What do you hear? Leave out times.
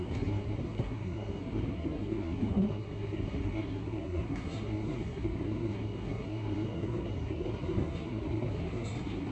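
Passenger train running at speed, heard from on board: a steady rumble of wheels on rails.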